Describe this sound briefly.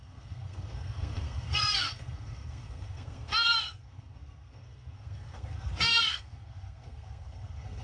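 Deer fawn bleating.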